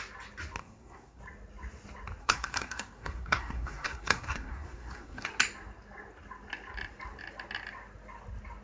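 Handling noise: a run of sharp clicks and knocks, densest between about two and a half and five and a half seconds in, as a kitten and a plastic basket are handled close to the phone.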